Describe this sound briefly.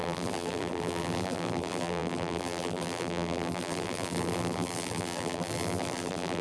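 Long electric-hauled container freight train passing at speed: a loud, steady rumble of wheels and wagons, with a quick run of clicks and clatter as the wheels cross the rail joints.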